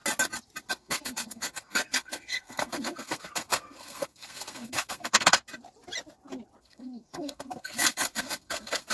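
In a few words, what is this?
trowel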